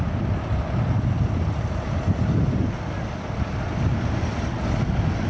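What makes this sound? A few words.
truck engine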